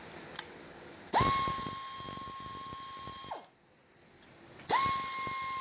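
Pneumatic air ratchet with a 12 mm socket spinning a nut in two bursts of about two seconds each. Each time its air motor spins up quickly to a steady high whine, and the second burst dips briefly in pitch near its end. A steady hiss sounds before the first burst.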